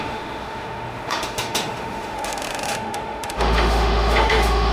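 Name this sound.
convection oven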